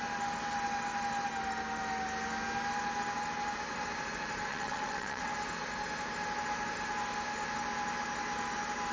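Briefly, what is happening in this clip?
Case IH 1056 XL tractor's six-cylinder diesel engine running steadily under load, heard from inside the cab while it pulls harrows across a field.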